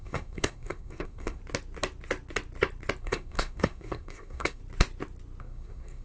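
Tarot deck being shuffled by hand: a quick run of cards tapping and clicking against each other, about four clicks a second, stopping about five seconds in.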